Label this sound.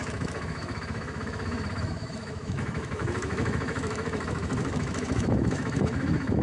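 voices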